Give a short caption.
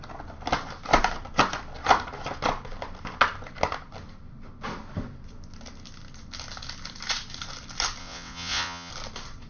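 Plastic wrapping being torn off a box of Panini Recon basketball cards and the packs inside handled and opened.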